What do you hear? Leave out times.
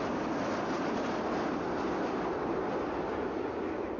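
Thai Airways Airbus A380's four Rolls-Royce Trent 900 turbofans running on landing approach as the airliner passes low overhead.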